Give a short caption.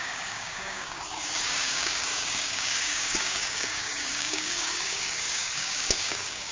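Food sizzling as it fries in hot oil in a pan.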